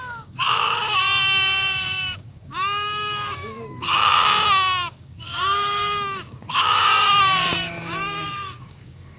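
A flock of sheep bleating, about six separate calls one after another, each lasting around a second, with a wavering pitch.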